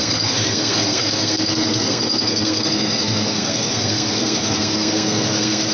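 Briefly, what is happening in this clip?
Toilet paper and kitchen towel converting line running: a steady mechanical din from its rollers, belts and drives.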